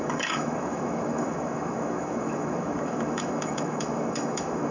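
Small gemstone pieces and a clear plastic frame handled on a tabletop: a short rustle just under half a second in, then a few faint light clicks, over a steady background hiss.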